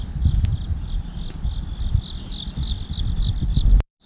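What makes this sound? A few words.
cricket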